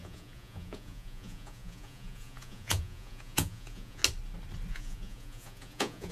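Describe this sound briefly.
Trading cards and a hard plastic card holder handled on a tabletop: light rustling and taps.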